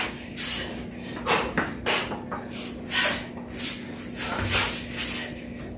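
Sharp, breathy exhalations on each elbow and knee strike, about two a second, from someone working through a fast striking combo. Near the end a workout interval timer starts beeping, marking the end of the round.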